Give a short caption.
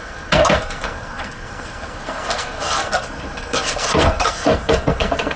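Knocks and light clatter from handling a plastic Schluter Kerdi-Drain body and pipe as they are set into the drain hole in the shower floor.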